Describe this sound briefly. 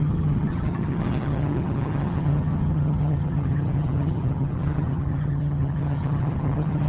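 City street traffic heard from a moving ride, with a constant low wind rumble on the microphone.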